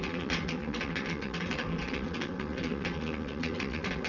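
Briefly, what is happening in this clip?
Homemade wood pellet boiler running: a steady hum from its small forced-draft fan under dense, irregular crackling from the boiling inside.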